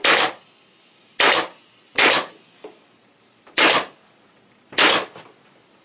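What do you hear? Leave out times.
Pneumatic staple gun firing staples through Dacron batting into wooden lattice strips, about fourteen sharp shots.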